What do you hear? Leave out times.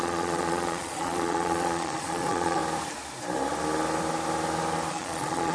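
Engine of an off-road 4x4 stuck in deep water and mud, revving in repeated surges.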